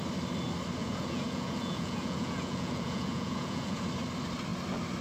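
Rice combine harvester running steadily as it cuts through the paddy, its engine and threshing machinery giving a constant low hum.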